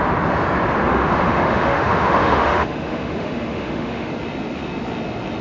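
Steady road traffic noise from a busy multi-lane street, dropping suddenly to a quieter background hum about halfway through.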